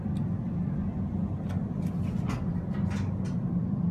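Hydraulic elevator car in motion: a steady low hum, with a few faint light clicks.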